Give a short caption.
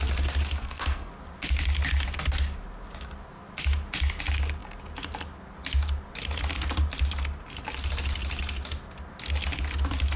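Typing on a computer keyboard: runs of quick keystrokes broken by short pauses.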